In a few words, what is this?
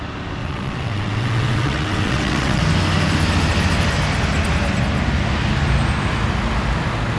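engine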